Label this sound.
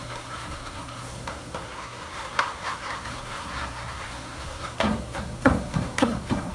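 brush and bowl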